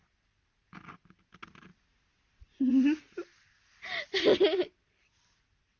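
A woman's wordless laughter and giggling in three short bursts, about a half, two and a half and four seconds in, the last the loudest.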